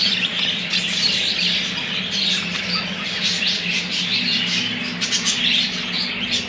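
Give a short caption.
Many budgerigars chattering and chirping at once, a dense, unbroken warble of short calls, over a steady low hum.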